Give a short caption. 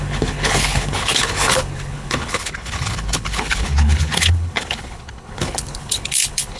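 A sheet of carbon-fibre-pattern vinyl wrap film rustling and crackling as it is handled, with scattered taps and clicks.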